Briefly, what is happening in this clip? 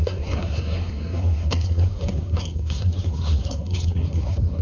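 Person chewing a mouthful of bacon cheeseburger, with many small wet clicks of the mouth and jaw, over a steady low hum in the car cabin.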